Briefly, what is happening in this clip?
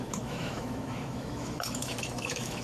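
Water pouring from the hot-water tap of a Nova water dispenser into a plastic pitcher.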